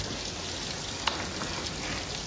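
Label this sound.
rain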